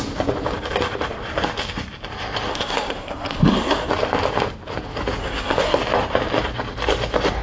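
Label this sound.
water tap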